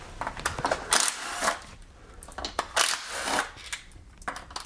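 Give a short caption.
Socket ratchet clicking in a series of short runs, with sharp ticks between, as the bolts of an automatic transmission oil pan are backed out with a 10 mm socket.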